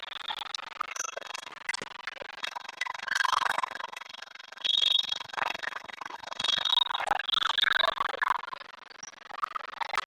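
Volleyball gym ambience: low chatter of players and spectators, with two short high-pitched chirps about four and a half and six and a half seconds in.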